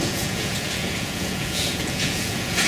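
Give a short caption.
Classroom noise: scattered light clicks, taps and clatter over a steady hum.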